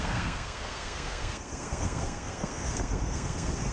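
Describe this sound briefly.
Rushing whitewater of river rapids with wind buffeting the microphone.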